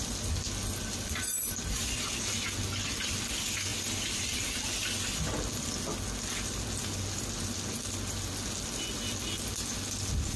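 Eggplant omelette (tortang talong) frying in shallow oil in a nonstick pan: a steady sizzling hiss with scattered crackles and pops.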